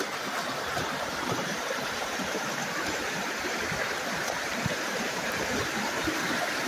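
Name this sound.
creek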